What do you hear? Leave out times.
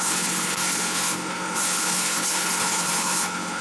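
Compressed-air spray gun hissing in about five separate bursts as its trigger is pulled, laying PU polish onto a wooden window frame. A steady machine hum runs underneath.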